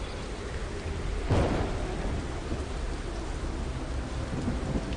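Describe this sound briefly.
Thunderstorm with steady rain.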